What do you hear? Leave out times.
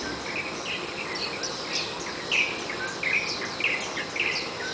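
A group of white-eyes calling together: many short, bright, high chirps and twitters overlapping in quick succession.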